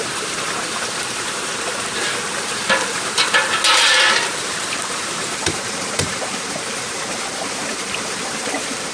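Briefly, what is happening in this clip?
A woodland stream flowing, a steady rushing of water with a few light clicks.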